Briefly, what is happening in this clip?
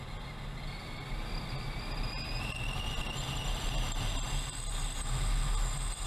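Motorcycle under way, with heavy wind rumble on the bike-mounted camera's microphone and a high whine from the bike.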